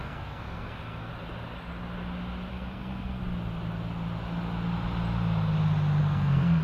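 Engine hum of a passing motor vehicle, growing louder over several seconds and dropping slightly in pitch near the end. A short high chirp sounds just before it fades.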